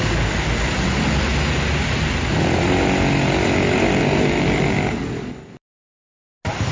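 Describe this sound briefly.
Traffic hiss of tyres on a wet road.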